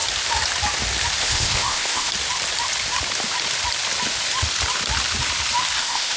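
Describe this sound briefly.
Steady rain, with scattered drips ticking down from a roof edge.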